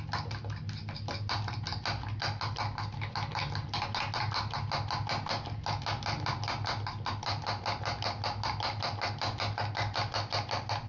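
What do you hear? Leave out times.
Egg and flour batter being whisked by hand with a utensil in a glass bowl.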